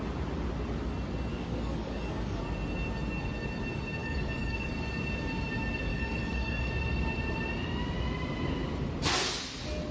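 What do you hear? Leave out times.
Long Island Rail Road M7 electric multiple unit departing: the electric traction whine of several tones steps up in pitch as the train gathers speed.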